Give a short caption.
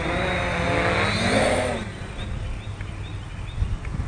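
Electric motors and propellers of the Bully Sport quadcopter whirring in flight, the pitch rising and falling with throttle changes.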